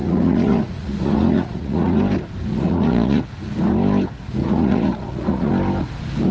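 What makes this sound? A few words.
ATV engine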